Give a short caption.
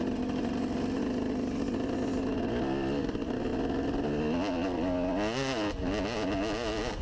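2003 KTM 250 SX two-stroke single-cylinder motocross engine, ridden on a dirt track, revving up and down with the throttle and gear changes. Its pitch rises and falls many times.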